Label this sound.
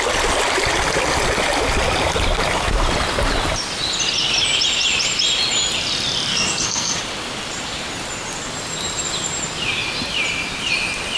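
footsteps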